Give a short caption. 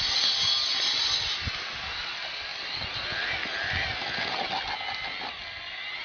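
Handheld corded power tool running under load against concrete, a steady high whine with two short dips.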